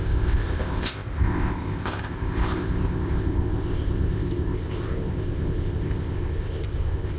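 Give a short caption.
Heavy diesel earthmoving machinery running.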